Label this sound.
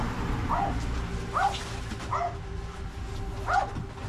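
dog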